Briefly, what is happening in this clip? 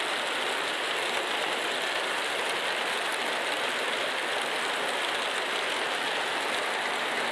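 Rain falling on polycarbonate roofing sheets, a dense, even patter.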